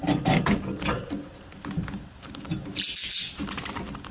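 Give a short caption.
Budgerigars chattering and warbling: an irregular stream of clicks and short sharp chirps.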